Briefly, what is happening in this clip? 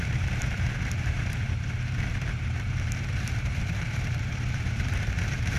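Cruiser motorcycle engine running steadily at cruising speed, with a constant low drone and rushing wind and road noise over it.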